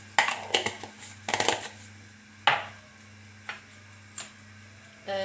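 Scattered clicks and knocks of a spoon and small dishes against a stainless steel pot and a stone countertop, about seven in all, the sharpest near the middle, over a steady low hum. A woman's voice starts just before the end.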